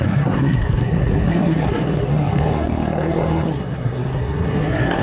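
Dirt bike engines running and revving, the pitch rising and falling as the bikes ride round a dirt track.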